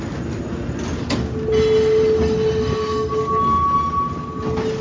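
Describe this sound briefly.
Restored early-1900s Chicago electric streetcar running along the track, heard from its front platform: a steady rumble of wheels and running gear with the odd sharp click from the rails, and a few brief steady high tones that come and go.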